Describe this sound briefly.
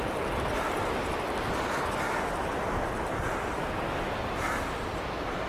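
Wind buffeting the microphone on an open, windy beach: a steady rumble that rises and falls in gusts, with a hiss over it.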